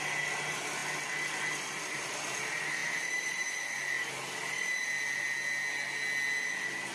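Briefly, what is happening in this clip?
CNC wood lathe cutting a spinning wooden spindle: a steady machine hiss and hum, with a high whine that swells and fades several times as the cutter works along the wood.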